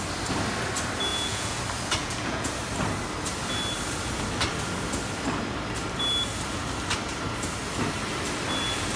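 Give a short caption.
CHOVYTING CW-800HCB isothermal bag cutting machine running.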